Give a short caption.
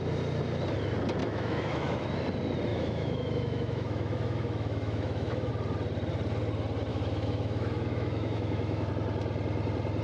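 Honda Crosstourer's V4 engine running under way, heard from the rider's seat.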